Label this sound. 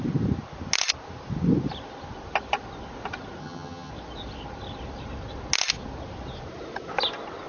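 bird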